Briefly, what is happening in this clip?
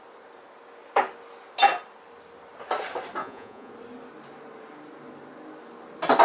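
Dishes and metal cutlery clinking and clattering.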